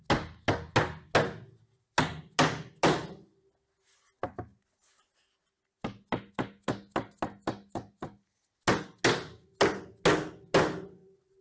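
A mallet striking a wooden knockdown cabinet in repeated blows, tapping the glued panels and joints home. The blows come in bursts, with a fast run of light taps in the middle and heavier strikes near the end.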